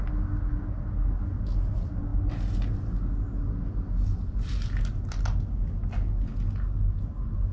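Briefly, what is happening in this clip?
Steady low rumble with scattered light clicks and rustles, from someone moving about and handling the camera in a cramped wooden space.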